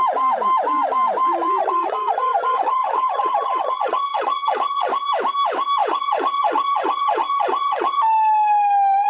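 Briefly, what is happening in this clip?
Two vintage police sirens sounding together.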